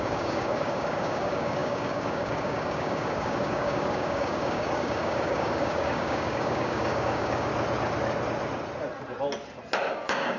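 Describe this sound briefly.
An engine runs steadily as a narrow-gauge locomotive is moved slowly along the workshop track.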